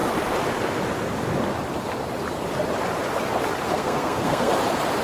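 Steady wash of sea surf, an even rushing hiss of waves.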